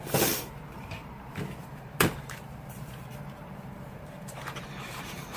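Paper being handled on a craft table: a short paper rustle just after the start, a sharp tap about two seconds in, and a few light ticks, over a faint low hum.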